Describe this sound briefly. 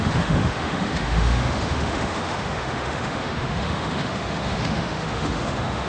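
Steady noise of a line of cars and pickup trucks driving slowly along a gravel road.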